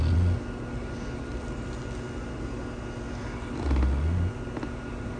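A sleeping dog snoring: two low snores about four seconds apart, one at the start lasting about a second and a shorter one about three and a half seconds in, over a steady background hum.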